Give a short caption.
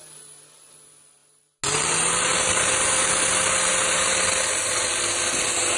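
Angle grinder with a flap disc grinding the steel edge of a car door skin to peel the old skin away.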